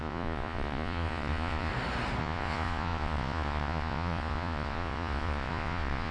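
Steady outdoor city ambience: a continuous low rumble and hiss of traffic noise, swelling slightly about one and a half seconds in.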